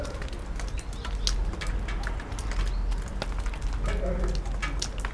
drops (and brick) dripping from a damaged old roof onto different kind of things - pipes, stones, jars, toad - human and sheep voices from afar
Maribor, Slovenia, 31 October 2012, 16:08